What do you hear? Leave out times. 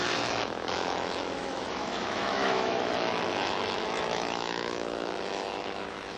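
Racing motorcycle engines passing at speed one after another, each one's pitch dropping as it goes by. The sound swells and fades several times.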